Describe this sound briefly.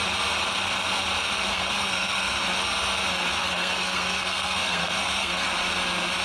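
Portable USB-rechargeable blender (QC-888) running, its small motor whirring steadily as the blades spin.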